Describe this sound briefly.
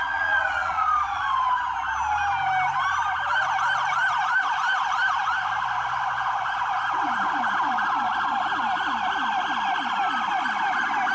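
Several police car sirens sounding at once, their wails overlapping in slow rising and falling sweeps.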